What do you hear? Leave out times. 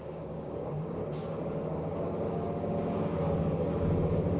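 A New Flyer XD40 transit bus's Cummins L9 diesel engine idling steadily, heard from outside.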